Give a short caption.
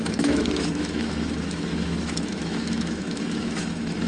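Steady vehicle rumble with a low hum and a few sharp clicks, starting after a brief silence.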